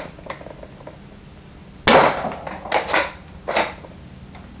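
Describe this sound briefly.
A Worker Prophecy Type R spring-powered foam-dart blaster with a brass breech insert firing single shots.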